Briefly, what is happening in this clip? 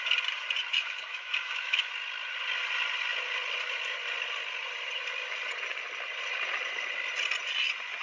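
Crawler bulldozer working, with a continuous mechanical clatter of its steel tracks and a steady high whine.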